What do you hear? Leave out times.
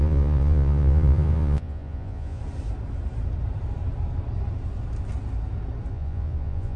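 Steady low rumble of road and engine noise inside a moving car's cabin.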